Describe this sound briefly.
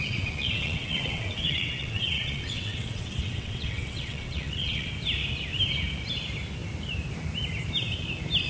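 Birds chirping and singing, with many short overlapping calls over a faint, steady low rumble.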